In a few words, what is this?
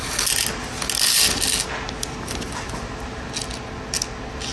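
nail charms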